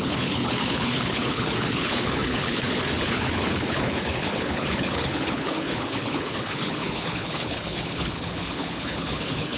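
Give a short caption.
Märklin H0 model trains running on the layout's track, with a steady rolling rattle of wheels on the rails.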